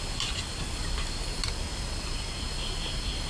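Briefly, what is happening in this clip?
A metal spoon clinking and scraping against a small metal camping pot in sharp, irregular clicks, about a dozen in all, over a steady high-pitched background drone.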